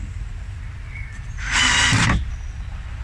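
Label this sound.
cordless drill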